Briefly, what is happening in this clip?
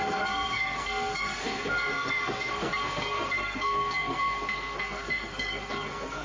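Steam locomotive whistles held as long steady chords over the hiss of steam from passing steam locomotives.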